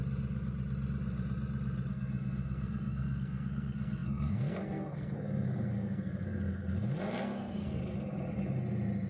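2019 Mustang GT's twin-turbo 5.0 Coyote V8 idling through a Corsa Xtreme catback exhaust. It is revved sharply twice, about four seconds in and again about seven seconds in, and each time the revs fall back toward idle.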